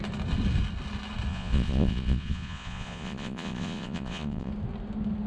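Arc welder crackling and hissing for about four seconds, starting just under half a second in, then a short second burst near the end: a nut being welded onto a broken bolt so the bolt can be pulled out. A steady low hum runs underneath.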